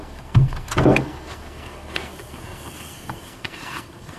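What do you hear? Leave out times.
Stepladder knocking and clattering against the corrugated steel wall of a shipping container as it is set up.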